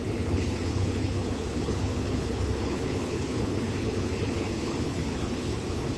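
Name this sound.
train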